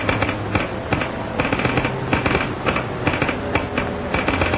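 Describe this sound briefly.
Telegraph sounder clicking out Morse code: quick runs of sharp clicks broken by short pauses.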